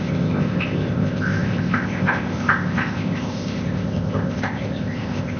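Aquarium equipment running: a steady low hum with water bubbling and trickling from the airstones and filters, and a few faint pops of bubbles in the middle.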